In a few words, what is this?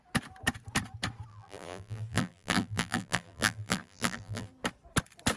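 stomping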